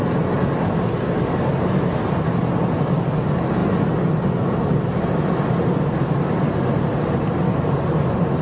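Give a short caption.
Steady in-cabin driving noise of a 2012 Ford Fiesta under light throttle: engine and tyre hum, even and unbroken.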